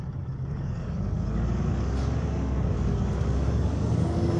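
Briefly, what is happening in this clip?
Diesel bus engine pulling the bus along.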